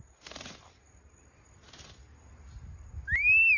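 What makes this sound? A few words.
parrot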